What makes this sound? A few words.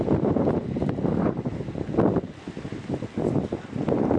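wind noise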